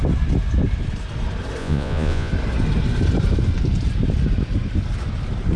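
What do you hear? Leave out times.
Wind buffeting the microphone over the low, steady rumble of a diesel tractor engine running.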